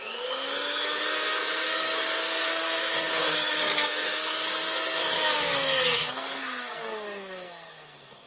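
Angle grinder spinning up with a rising whine and cutting into the aluminium H22 intake manifold, with two spells of harsher cutting about three and five and a half seconds in. It then winds down with a falling whine once the trigger is released.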